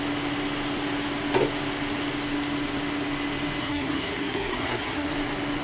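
Sliced bitter gourd and peanuts frying in an open pan: a steady sizzle over a constant hum, with one light knock about a second in.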